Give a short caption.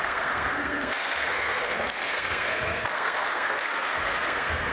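Steady loud crowd din in a gymnasium during a volleyball match.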